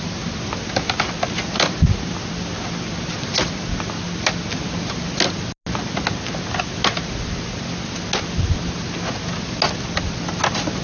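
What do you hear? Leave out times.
Plastic CED disc caddies clacking against one another as they are tipped forward one at a time.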